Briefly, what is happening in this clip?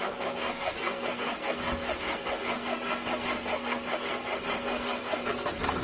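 A few light clicks of hand tools.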